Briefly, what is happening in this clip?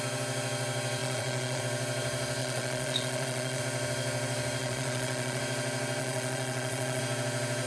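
Breville Nespresso Vertuo coffee machine running as it brews a cup of coffee, with a steady mechanical drone.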